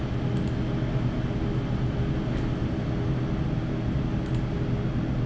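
Steady low hum and fan hiss of a computer setup, with a few faint mouse clicks: a quick double click about half a second in, then single clicks near the middle and later on.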